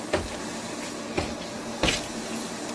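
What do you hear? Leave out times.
A steady mechanical hum runs throughout, broken by a scattering of sharp knocks and clatters.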